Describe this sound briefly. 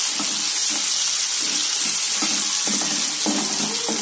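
Sliced onions, green chillies and curry leaves sizzling steadily in hot oil in a pan while a spoon stirs them, with short repeated scrapes of the spoon.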